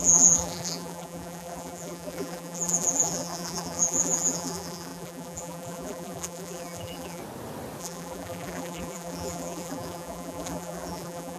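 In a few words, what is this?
bird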